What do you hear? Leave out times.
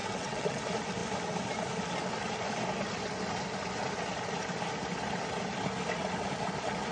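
Small creek waterfall splashing over rocks into a pool.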